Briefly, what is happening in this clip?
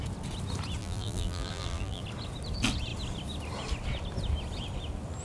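Many short, high chirps from small birds calling on and off over a low rumble.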